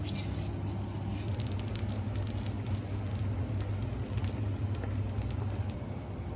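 Rice grains being stirred and scraped with a wooden spoon in a metal pot, a grainy rustle of many small ticks, over a steady low hum.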